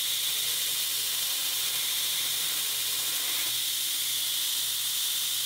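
Steady, even hiss with no distinct knocks or tones.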